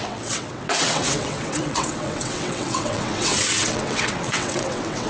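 Hand scooping granular bonsai substrate in a plastic bucket: rustling and scraping, with a sharp scrape about half a second in and a hiss of grit around three and a half seconds in. A bird calls briefly.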